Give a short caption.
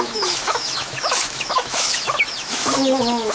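A flock of chickens clucking in short calls while pecking at grain scattered on bare ground, with many brief scratchy taps and a few dull thumps.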